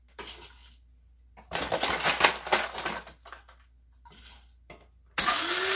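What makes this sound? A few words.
coffee grinder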